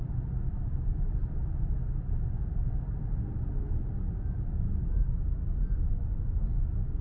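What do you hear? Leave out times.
Steady low rumble of road and engine noise heard inside a moving car's cabin.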